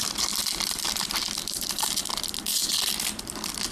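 Foil wrapper of a Pokémon booster pack crinkling and crackling as fingers pull at its top edge to tear it open, with many small sharp crackles.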